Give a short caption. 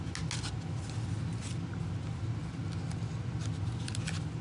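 Fingers handling a small cardboard loom, slipping yarn loops off its notched edge.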